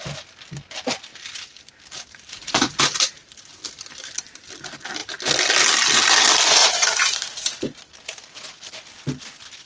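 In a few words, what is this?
plastic film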